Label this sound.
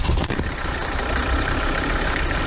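truck engine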